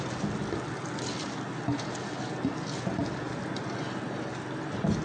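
Soaked rice poured into a pot of boiling meat stock: a steady faint bubbling hiss, with a few short soft knocks of the colander and grains against the pot.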